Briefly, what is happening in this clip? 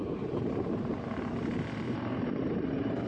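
Jet engine noise from a Batik Air Boeing 737 rolling out along the runway after landing, mixed with motorcycle engines running close by. The sound is a dense, steady noise with no clear breaks.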